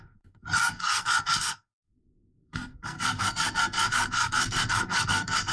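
Coarse 100-grit diamond stone on a KME guided sharpening rod, rasping back and forth across the S30V steel edge of a Leatherman Charge TTI blade. There are a few strokes, a short pause about one and a half seconds in, then quick even strokes, about four or five a second. The stone is grinding a steeper new bevel to take out the chips in the edge.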